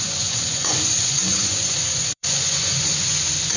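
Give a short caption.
Raw banana slices frying in hot oil in a kadai, sizzling steadily, while a metal spatula stirs them with scraping and clacking against the pan.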